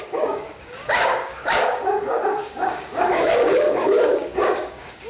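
Dogs barking loudly, a string of separate barks from about a second in, then a quicker run of barks a little past the middle.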